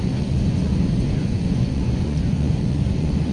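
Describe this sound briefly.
Airliner cabin noise in flight: a steady low rumble of engines and rushing air, heard from a window seat.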